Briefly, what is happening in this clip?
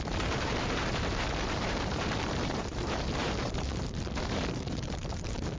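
Strong wind buffeting a phone's microphone on an open beach: a loud, continuous rumbling rush of noise that eases briefly now and then.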